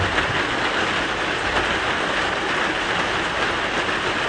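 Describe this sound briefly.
Steady rain falling, an even hiss with no pauses.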